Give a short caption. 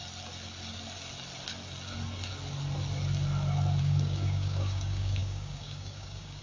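Chopped onion, garlic and green capsicum sizzling in hot oil in a non-stick kadhai.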